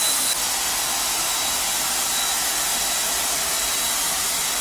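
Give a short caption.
Electric turbine paint sprayer running steadily, a rushing blast of air with a high whine, as paint is sprayed onto a ceiling.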